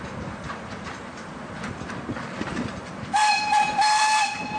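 15-inch-gauge steam locomotive running past with a light clatter of wheels on track, then sounding its steam whistle about three seconds in: two short blasts and a longer third one.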